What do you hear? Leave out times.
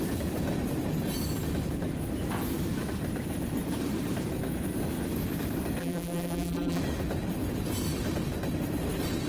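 Freight train cars (tank cars and covered hoppers) rolling past at close range: a steady loud rumble of steel wheels on rail, with repeated clicks as wheelsets pass over rail joints.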